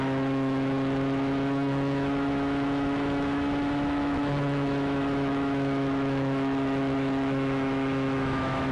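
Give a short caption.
Model airplane's motor and propeller heard from on board, loud.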